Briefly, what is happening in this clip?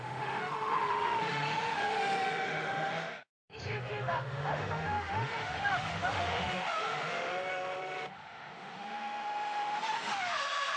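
Drift cars sliding through corners, engines revving up and down under heavy throttle while the tyres squeal.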